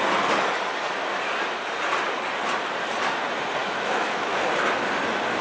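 Freight train of covered hopper cars rolling past: the steady noise of steel wheels running on the rails, with a few scattered clicks.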